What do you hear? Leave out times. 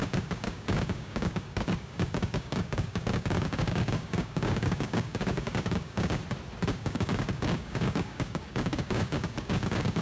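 A ground-level fireworks display: firecrackers bang in a rapid, unbroken crackling string.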